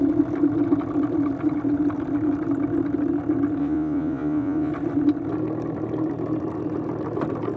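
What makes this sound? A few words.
boat engine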